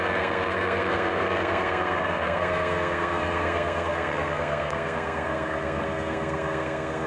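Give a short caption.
Paramotor engine and propeller of a powered paraglider droning overhead, fading and dropping slightly in pitch as it flies away.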